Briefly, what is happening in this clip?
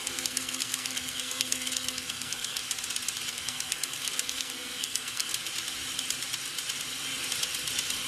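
N-scale KATO E233 series 3000 model train running on plastic layout track: a steady motor hum with fine, rapid clicking of wheels on the rails.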